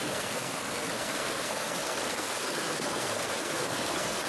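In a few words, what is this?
stream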